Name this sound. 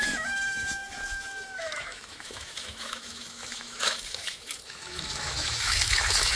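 rooster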